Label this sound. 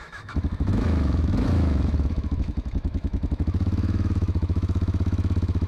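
motorcycle engine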